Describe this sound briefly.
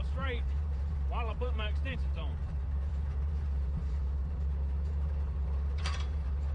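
Engine of an old side-loader log truck idling steadily, a low even drone.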